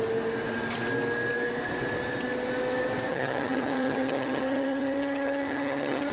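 Tobu 5700 series electric train's nose-suspended traction motors whining, the pitch rising steadily as the train accelerates, over the running noise of the wheels on the rails, heard from the front cab.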